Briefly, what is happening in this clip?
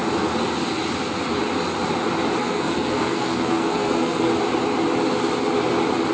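Twin Pratt & Whitney PW127M turboprops of an ATR 72-600 running as it taxis: a steady propeller drone with a few held tones.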